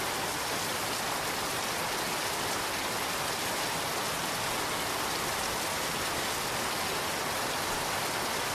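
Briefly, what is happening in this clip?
Steady rain falling, an even hiss of rain with no break or change.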